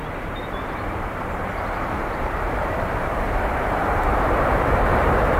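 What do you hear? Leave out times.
Airbus A330-243 airliner's twin Rolls-Royce Trent 700 turbofans at take-off thrust during lift-off and initial climb.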